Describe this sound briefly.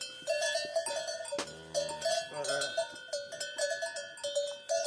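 A cowbell on one of the cows clanking irregularly as the cattle move about.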